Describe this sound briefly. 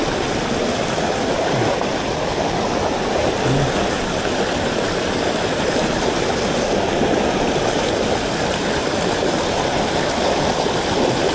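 Mountain headwater stream rushing steadily over rocks, running high with rainwater.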